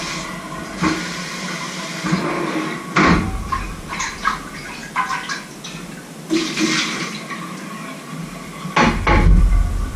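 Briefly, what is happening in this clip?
Kitchen work: pots and lids knocking and clattering several times, with a few short spells of running or pouring water.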